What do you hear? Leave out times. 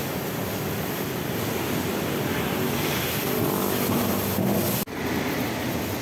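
Steady machinery noise, a continuous rush with a low hum.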